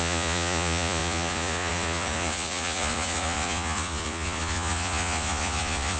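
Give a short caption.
Ford 370 big-block V8 of a 1980 Ford LN700 truck running with its carburetor open and air cleaner off, just brought to life on starting fluid and choke.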